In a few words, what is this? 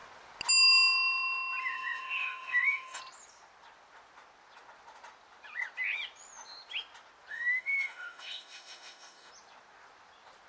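songbird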